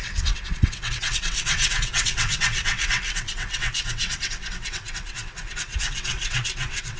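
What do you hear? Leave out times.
Scratch-off lottery ticket being scratched, the silver coating rasped off the card in quick short strokes, with brief pauses.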